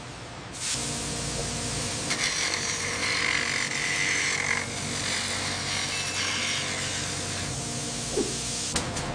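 Abrasive grinding wheel grinding a steel crankshaft journal: a steady, hissing grind that starts suddenly about half a second in, turns shriller for a couple of seconds, and stops about eight and a half seconds in.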